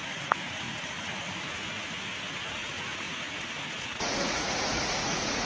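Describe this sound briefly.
Steady hiss of noise that sounds like rain or flowing water.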